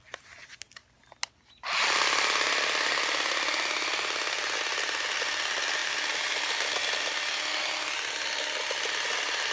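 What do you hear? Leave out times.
A few handling clicks.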